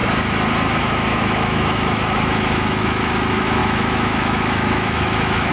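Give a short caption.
Small portable generator engine running steadily at a constant speed.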